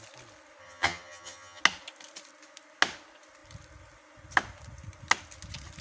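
A knife blade chopping into a living tree trunk, about six sharp blows roughly a second apart, as the trunk is cut open to get at a wild bees' nest. A faint steady buzz of bees runs underneath.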